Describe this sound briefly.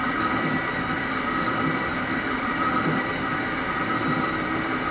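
Electric shredder's motor and cutters cracking through a CD.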